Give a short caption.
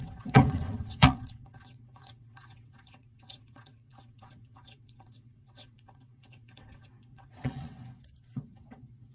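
Irregular clicks, knocks and scrapes as a bearded dragon is fed from tweezers in its enclosure.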